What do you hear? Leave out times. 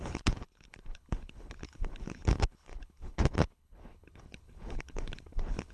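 Dry grass and dead stems crunching and rustling as a cat wearing a small action camera moves through them, with the camera scraping against its fur. Irregular crackles and scrapes follow one another closely, with a few louder bumps.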